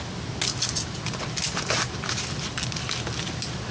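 Light handling noise: about half a dozen small, sharp clicks and rustles as a metal multitool and its nylon sheath are handled.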